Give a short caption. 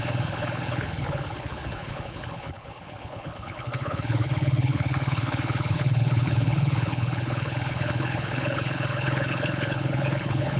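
Engine and road noise of a moving vehicle: a steady low drone that swells louder a few times as it drives.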